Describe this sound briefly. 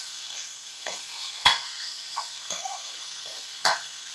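Squid rings, onion and spices sizzling in a frying pan while a plastic spatula stirs them.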